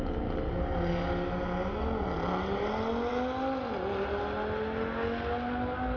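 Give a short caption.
Forced-induction drag car accelerating hard down the strip.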